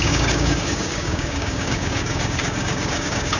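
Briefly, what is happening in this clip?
Tractor engine running while it drives a PTO-powered core aerator.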